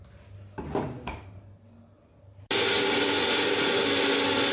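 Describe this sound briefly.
A few knocks.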